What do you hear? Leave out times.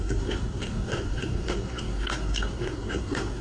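Close-miked chewing of frozen sesame seeds and passionfruit.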